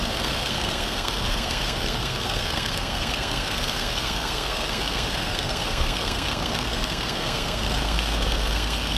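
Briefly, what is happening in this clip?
Steady hiss of water beating on a car windscreen, heavy like rain or spray, with a low rumble underneath.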